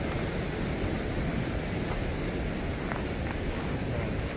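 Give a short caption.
Steady rushing outdoor noise, even from the low end to the top.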